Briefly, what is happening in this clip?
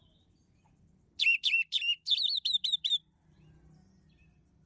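Orange-headed thrush singing.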